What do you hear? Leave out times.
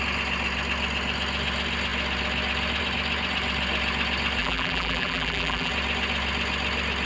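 A Komatsu PC210LC hydraulic excavator's diesel engine running steadily under working load as it digs and swings soil over a tipper.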